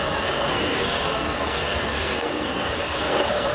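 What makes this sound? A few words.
train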